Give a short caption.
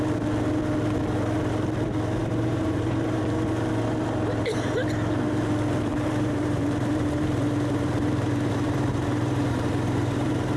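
ATV four-wheeler engine running at a steady pitch while riding along a dirt trail.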